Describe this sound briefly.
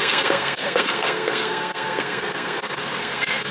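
Irregular clicks, clacks and taps of hard plastic parts and small metal screws being handled and pressed together on a tabletop during assembly of a model kit.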